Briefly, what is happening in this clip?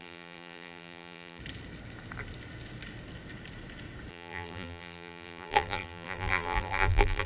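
Underwater sound picked up by a GoPro inside its waterproof housing: a steady muffled crackling and fine clicking.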